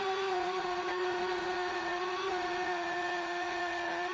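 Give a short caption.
Electric drill driving a reciprocating saw adapter mounted under a table, running steadily with a motor whine as its saw blade cuts through coconut wood.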